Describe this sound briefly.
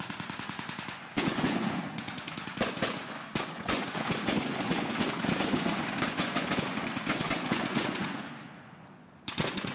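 Blank-firing gunfire in a mock battle.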